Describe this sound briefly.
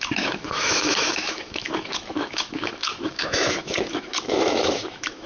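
Close-up eating sounds: crunchy bites and chewing of bamboo shoots, many short crisp clicks, mixed with a few longer slurps of noodles.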